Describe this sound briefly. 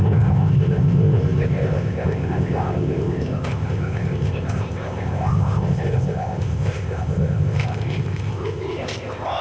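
Engines of several folkrace cars racing on the circuit, their revs rising and falling and overlapping as the cars accelerate and lift off.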